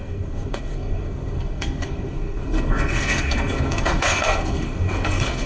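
Plastic clicks and clatter of a toy foam-dart blaster being handled, with one sharper click about four seconds in.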